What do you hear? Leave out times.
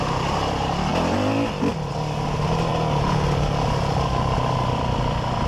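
Off-road dirt bike engine running as it is ridden over a rough gravel trail, revs rising and falling with the throttle.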